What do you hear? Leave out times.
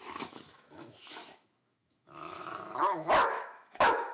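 Two dogs play-fighting.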